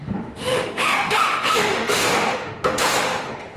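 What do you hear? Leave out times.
Small cordless drill-driver running into the side panels of a melamine cabinet carcass, in many short start-stop bursts. The motor whine rises in pitch as each burst starts.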